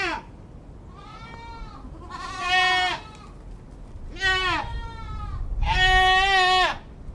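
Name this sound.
goat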